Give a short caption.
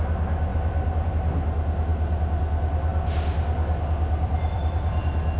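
A train's engine running steadily with a loud, low, pulsing rumble.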